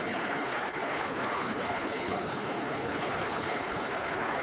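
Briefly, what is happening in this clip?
KiHa 75 diesel railcar rolling slowly past at close range and pulling away, wheels running on the rails.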